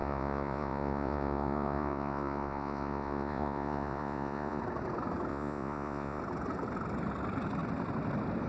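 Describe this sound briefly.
Class 37 diesel-electric locomotive's English Electric V12 engine running steadily as it hauls a train of coaches into the platform, the coaches rolling past.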